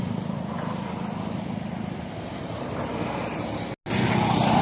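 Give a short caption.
Motorcycle engines passing on a road.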